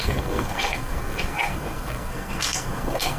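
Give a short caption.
Close-miked chewing and biting of soft, fatty braised pork belly: a steady run of wet mouth clicks and smacks.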